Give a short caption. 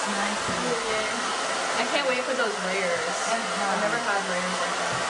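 Hair dryer blowing steadily, with a loud even rush of air.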